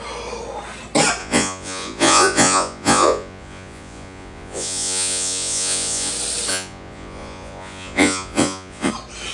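A man coughing hard in two fits after inhaling a dab of concentrate vapor from a glass rig: several sharp coughs from about one to three seconds in, and a few more near the end. Between the fits there is a long, breathy hiss.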